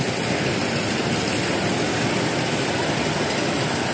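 Steady street ambience with a low rumble of road traffic.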